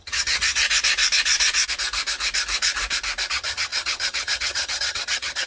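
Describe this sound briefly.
Hand sanding a steel straight razor blade cut from an old saw blade, the sandpaper folded over the blade.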